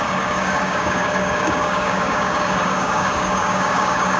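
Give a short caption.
Metal lathe running steadily with its motor hum, a steel bar spinning in the chuck.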